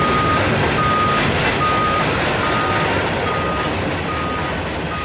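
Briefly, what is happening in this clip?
Freight train cars rolling past with a steady rumble of wheels on rail.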